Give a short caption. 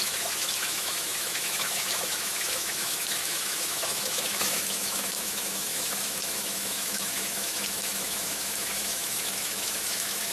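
Heavy rain falling steadily: a dense, even hiss with scattered drips ticking.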